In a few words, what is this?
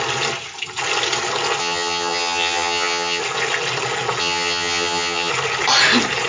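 running water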